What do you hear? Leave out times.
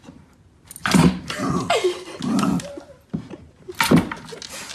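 A dog nosing and pawing at a wooden treat-puzzle board with cup-lined holes: three sharp knocks on the wood.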